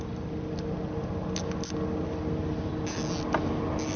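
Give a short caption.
Plastic cable ties being threaded and pulled tight around a cloth-taped car wiring harness: scattered small clicks of handling.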